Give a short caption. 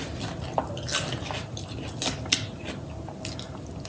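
A person eating a lettuce-wrapped burger with a fork: chewing crisp iceberg lettuce.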